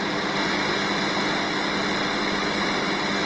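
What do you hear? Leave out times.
Loud, steady static with a low hum through it from a Yaesu FRG-8800 receiver's speaker, tuned to 27.830 MHz AM. It is RF interference radiated by a cheap Fusion switch-mode power supply, wiping out the signals on the 27 MHz CB band.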